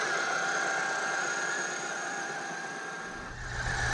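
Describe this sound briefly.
Traxxas UDR radio-controlled truck's electric motor and drivetrain whining as it drives towing a trailer, the pitch rising and dipping slightly with the throttle.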